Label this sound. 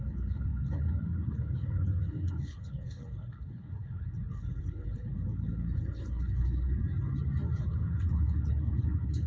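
vehicle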